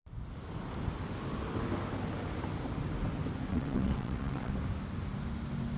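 Steady outdoor background noise, a low rumble with a hiss over it, starting a moment in.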